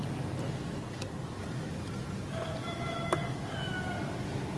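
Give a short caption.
Hand-splashed water being poured over a baby monkey during a bath, running and dripping back into a plastic basin.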